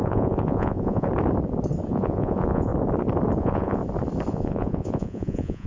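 Wind buffeting the phone's microphone: a loud, gusty rumble that eases slightly near the end.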